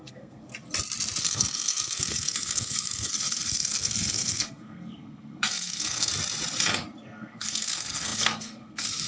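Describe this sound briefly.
Electric arc welding on a steel flat-bar frame: the arc crackles and sizzles in one long run.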